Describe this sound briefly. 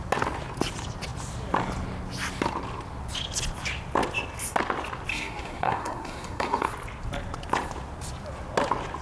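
Tennis rally on a hard court.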